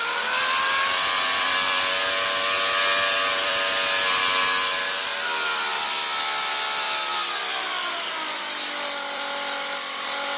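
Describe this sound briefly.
Prototype 108cc air-cooled two-stroke V12 model aircraft engine running with its propeller turning.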